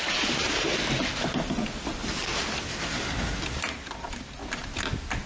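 A sharp click about three and a half seconds in, then a run of lighter clicks over a steady hiss, with no engine cranking. This is the ignition key switch of a Simplicity 16 GTH garden tractor being worked without result: the key switch isn't working.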